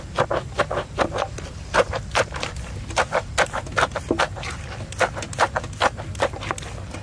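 Wooden pestle pounding papaya salad in a clay mortar: a steady run of short, sharp knocks, about three or four a second.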